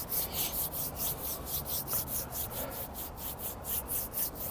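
Palms rubbed briskly together, a dry swishing at about five strokes a second that stops abruptly at the end.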